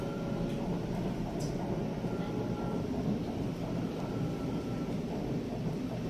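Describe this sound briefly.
Electric LRT Line 2 train running on its elevated track, heard from inside the carriage.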